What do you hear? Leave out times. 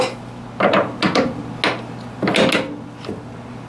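Metal clicks and clanks of lathe tooling being handled and changed over to a parting tool, with a steady low hum underneath.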